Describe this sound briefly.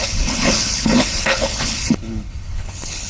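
Water poured into a large metal pot of hot frying masala.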